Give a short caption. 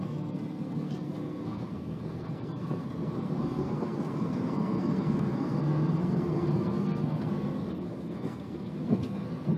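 Nissan Diesel FE6 six-cylinder diesel engine of a 1990 P-RM81G city bus running, heard from inside the cabin.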